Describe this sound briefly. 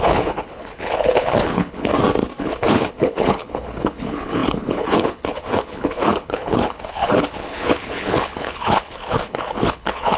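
Biting and chewing a soft, porous block of green ice: dense crackling crunches as it breaks and crumbles between the teeth.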